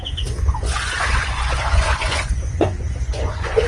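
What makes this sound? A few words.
pouring water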